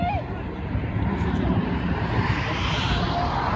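A short distant shout at the very start. A rushing noise then swells over about two seconds and fades near the end, over a constant outdoor rumble.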